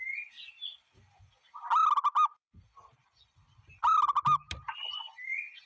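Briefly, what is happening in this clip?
Zebra dove (bato-bato) calling.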